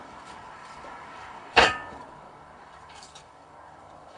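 A single loud clank of steel flat bar being knocked while the bars and boards are laid out on a wooden pallet, ringing briefly, about two seconds in; a few faint knocks follow.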